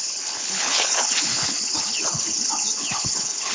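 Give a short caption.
Steady high-pitched insect chorus, with short faint chirps scattered through it.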